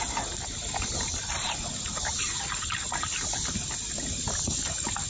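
A Belgian Malinois chewing watermelon: faint, irregular crunching and lip-licking, with one sharper click near the end.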